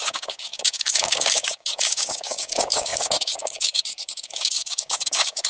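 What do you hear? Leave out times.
Aerosol spray paint can hissing in short, irregular bursts, mixed with scattered clicks and scrapes.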